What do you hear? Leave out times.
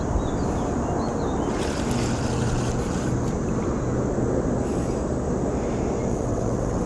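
Outdoor ambience: a steady low rumble of wind on the microphone under a constant high hiss.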